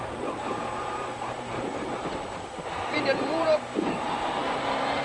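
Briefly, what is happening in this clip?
Rally car engine heard from inside the cockpit at speed, the revs rising and falling as the driver accelerates and lifts for corners.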